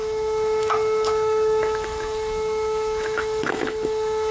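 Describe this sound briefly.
Outdoor tornado warning siren sounding one steady tone.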